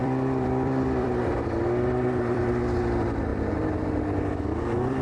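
Arctic Cat ZR 800 snowmobile's two-stroke twin engine running at low speed under way, its pitch steady and then rising briefly near the end as the throttle opens. The engine is running rough, which the rider calls fluttering and popping.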